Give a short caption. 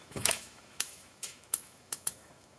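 Airsoft guns firing single shots: about nine sharp cracks at irregular intervals.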